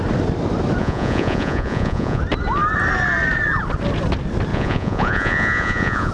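Wooden roller coaster train running at speed, with wind buffeting the microphone and the rumble of the wheels on the track throughout. Riders scream together twice, about two and a half seconds in and again about five seconds in, each scream rising, held and then falling away.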